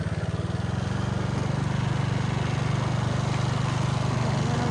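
Small motorcycle engine running steadily, a low pulsing note that holds its pitch and grows a little louder over the first couple of seconds.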